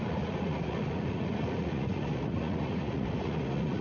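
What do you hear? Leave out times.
Passenger train running along the line, heard from beside a coach's open window or door: the steady, unbroken rumble of wheels on rail.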